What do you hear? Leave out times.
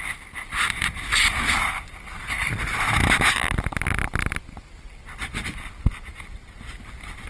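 Hobie sailing kayak under way.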